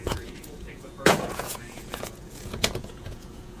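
Handling noise from trading cards and plastic card holders being moved and set down on a table: a few sharp clicks and knocks, the loudest about a second in.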